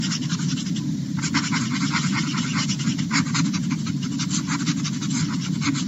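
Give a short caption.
A shading tool rubbing back and forth on drawing paper, blending in shading.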